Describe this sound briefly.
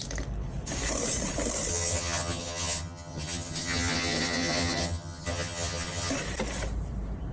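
Batter-mixing sounds at a stainless steel mixing bowl: liquid ingredients poured in and a wire whisk stirring and clicking against the metal, in several short spells with a few sharp clicks. A faint steady low hum runs underneath.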